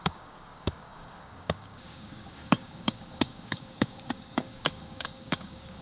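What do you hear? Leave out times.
Knife chopping on a cutting board as sharp, separate chops.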